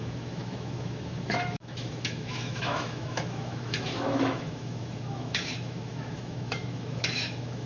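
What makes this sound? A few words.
ladle stirring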